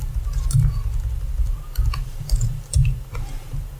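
Computer keyboard keystrokes: a handful of scattered, irregular clicks over a steady low rumble.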